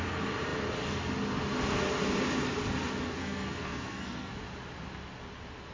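Steady low rumble of a motor vehicle with hiss over it, a little louder about two seconds in and fading away toward the end.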